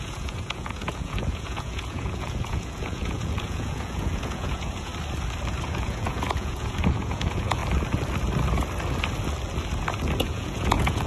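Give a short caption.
Bicycle tyres rolling over a loose gravel road.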